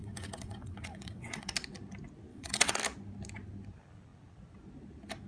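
Plastic pieces of a MoYu RS3M 2020 speed cube clicking as they are pressed and snapped into place during reassembly, with a quick run of sharp clicks about two and a half seconds in, the loudest moment. A low steady hum runs underneath.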